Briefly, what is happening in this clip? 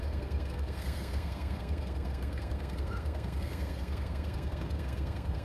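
Class 31 diesel-electric locomotive running slowly past, its English Electric 12-cylinder engine giving a steady, heavy low rumble that swells a little as it draws alongside. A few brief hisses sound over it.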